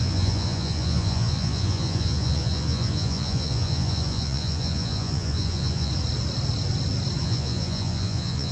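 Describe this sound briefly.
Chorus of forest insects.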